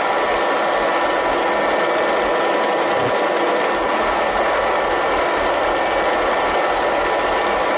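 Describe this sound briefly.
Robot vacuum cleaner running.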